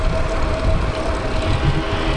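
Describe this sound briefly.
Wind buffeting the microphone and road noise on a bicycle ride, a dense rumble that rises and falls.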